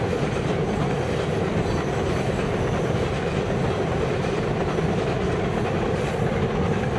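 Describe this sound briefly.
Freight cars rolling across a steel girder trestle bridge: a steady, loud rumble and clatter of wheels on the rails.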